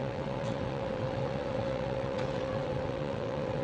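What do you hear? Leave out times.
Steady machine hum with one constant mid-pitched tone running through it, and a few faint ticks.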